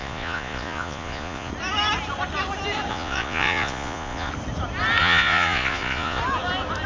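Players shouting high-pitched calls to one another across a field during play, in short bursts, loudest about five seconds in, over a steady low rumble.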